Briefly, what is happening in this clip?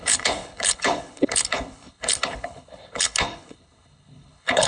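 Metal clicking and clinking from hand work on a new mechanical fuel pump and its brass fuel line fitting.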